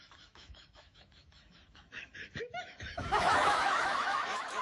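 Laughter: quiet, rapid snickering that breaks into loud laughing about three seconds in.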